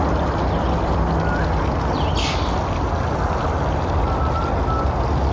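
A steady low rumble of outdoor background noise. About two seconds in comes a short high-pitched call, and there are a few faint thin chirps around it and near the end.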